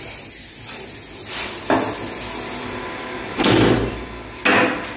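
Steel kitchen utensils knocking on a wooden board: a light tap about two seconds in, then a louder knock with a low thump, and another knock about a second later.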